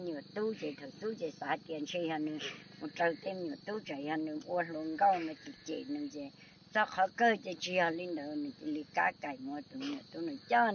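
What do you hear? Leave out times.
An elderly woman speaking Hmong without a break, over a steady high-pitched drone of insects.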